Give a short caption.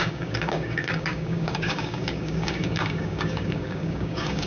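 Kittens eating dry kibble from a plastic bowl: quick, irregular crunching and clicking as they chew and pick up the pieces.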